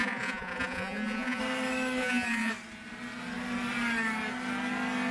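Racing scooters' small two-stroke engines running at high revs on track, the pitch climbing and falling with the throttle. About two and a half seconds in, the revs and loudness drop briefly, then climb again as a scooter comes closer.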